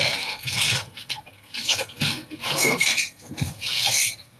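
Lego toys and loose plastic pieces being shifted and rummaged through by hand: light clattering and rustling in irregular bursts.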